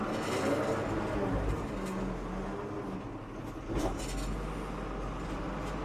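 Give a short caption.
Ford 550 backhoe's diesel engine running, its pitch rising and falling several times as the machine works, with scattered knocks.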